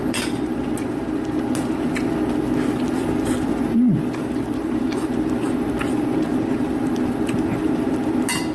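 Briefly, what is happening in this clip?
Eating noises at a pot of ramyeon: steel chopsticks clicking against the pot now and then.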